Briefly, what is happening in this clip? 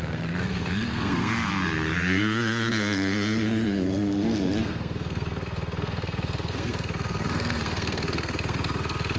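Kawasaki motocross bike's engine running.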